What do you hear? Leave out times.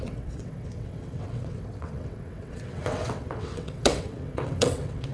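Irregular clicks, knocks and light rubbing of a power cable being handled and routed through the cable conduits along a monitor arm, over a faint low hum.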